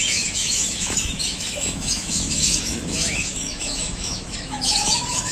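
Many small birds chirping continuously in the background, with a short wavering note about five seconds in.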